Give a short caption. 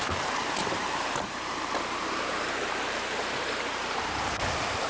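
Steady rush of water flowing over rocks in a stream.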